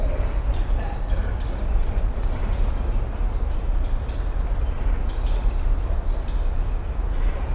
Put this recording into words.
Great Cormorants (カワウ) nesting high in trees along Yasugawa (river) in Rittō City, Shiga Prefecture, Japan. We can also hear great egrets nesting nearby, as well other birds and some human activity. This recording was made with a Sony PCM-M10 recorder and a pair of small omnidirectional mics tied to a tree. Post-processing with Audacity on Fedora Linux included only trimming and fade-in/fade-out (no compression or EQ).